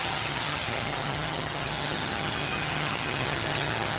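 Steady street traffic noise, with a faint high whine that slowly falls in pitch over the first couple of seconds.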